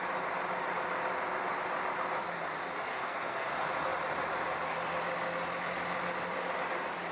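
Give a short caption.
Diesel railcar RBE5011 (ex-JR KiHa 52) running under way, heard from aboard: its DMF11HZ diesel engine runs over a steady rumble of travel.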